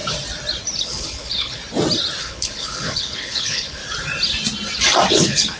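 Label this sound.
bird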